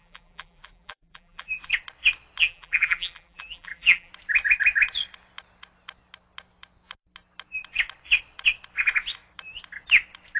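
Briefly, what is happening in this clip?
Looped birdsong backing track.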